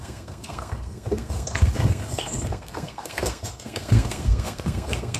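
Young puppies nursing from their mother dog, with faint whimpers and squeaks. Scattered soft clicks and bumps come from them suckling and shuffling.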